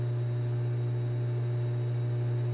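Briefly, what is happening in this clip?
Scattered sharp metal clicks and taps of tooling being handled at the lathe.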